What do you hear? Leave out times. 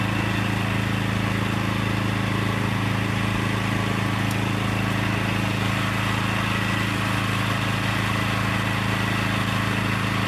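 Small single-cylinder gasoline engine on the scale trailer's gooseneck running steadily at a constant speed, with no change in pitch or level.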